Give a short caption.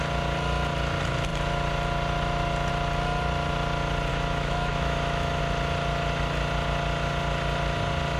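Small gas engine of a Performance Built hydraulic log splitter running steadily, its pitch dipping briefly a few times while it splits wood.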